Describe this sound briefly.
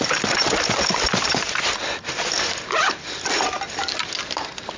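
A dense, irregular run of sharp clicks and clattering knocks.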